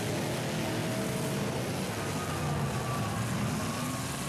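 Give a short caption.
Several full-sized demolition derby cars' engines running hard and revving together, their pitch rising and falling over one another.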